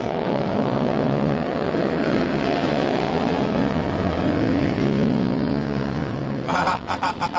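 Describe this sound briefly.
A motor vehicle engine running and speeding up.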